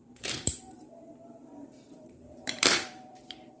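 Two brief swishes of grosgrain ribbon and sewing thread being handled while a stitch is finished off at the back of a bow, the first ending in a small sharp click.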